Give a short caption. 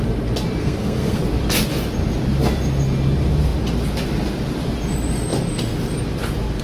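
Steady low background rumble with a few sharp clicks and knocks scattered through it.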